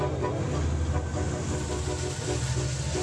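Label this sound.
train horn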